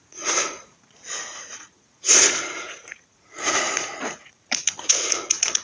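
A person breathing hard, panting in and out about once a second, out of breath from walking up a steep hill. A few sharp clicks come near the end.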